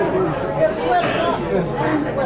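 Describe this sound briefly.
Group chatter: several voices talking over one another, with laughter.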